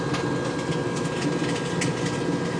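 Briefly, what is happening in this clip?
Microwave oven running: a steady hum, with a few sharp clicks scattered through it.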